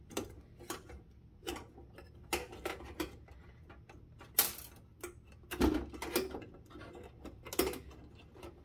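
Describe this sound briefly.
Irregular clicks, knocks and clatter of a circuit board and metal parts being handled and worked out of a sheet-metal instrument chassis.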